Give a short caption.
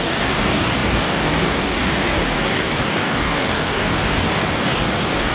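Fast-flowing mountain water rushing steadily, an unbroken, even roar of white water.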